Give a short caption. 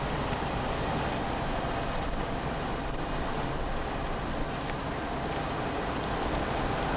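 Fendt 724 Vario tractor's diesel engine running steadily as it pulls a Grimme SE 150-60 potato harvester through the rows while lifting potatoes, the engine and the harvester's machinery blending into one continuous mechanical noise.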